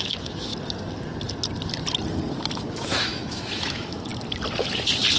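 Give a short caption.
Water splashing and sloshing in a pan of live fish as they are handled.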